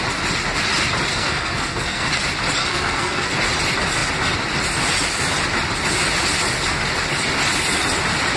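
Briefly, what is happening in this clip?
Kawasaki R188 subway train pulling out.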